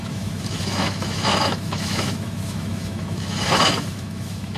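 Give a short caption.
Sailing yacht's genoa being unrolled from its furler: about six short ratcheting, scraping bursts of a sheet winch and lines running out under load, over a steady low drone.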